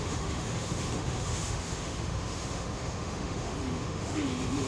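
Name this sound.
plastic wrap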